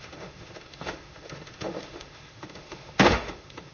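Handling noise from a car radio head unit being worked loose from the dashboard by hand: faint rustling and light plastic-and-metal clicks, with one sharp knock a little after three seconds in.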